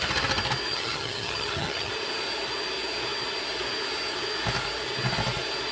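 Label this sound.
hand mixer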